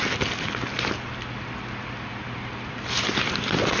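Handling rustle and light clicks of a nylon packing cube and a cardboard product card being moved in the hands close to a phone microphone. There are a few clicks in the first second, a quieter stretch in the middle, and more rustling near the end.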